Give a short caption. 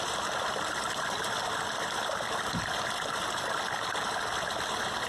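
Steady rush of running water, hot-spring water flowing and trickling into a soaking pool.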